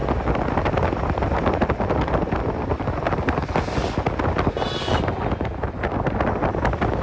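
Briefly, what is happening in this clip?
Wind buffeting the microphone: a loud, steady low rumble with a hiss above it, broken by a few short clicks.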